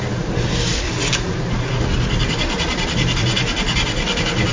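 Black Widow Monarch colored pencil scratching back and forth on toothy Spring Hill paper as a swatch is shaded in: faint, with rapid, even strokes. There is a light tick a little over a second in.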